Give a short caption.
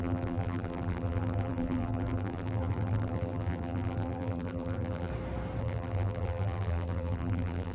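Honeybees buzzing in a steady, wavering hum as a package of bees is brushed out into the hive.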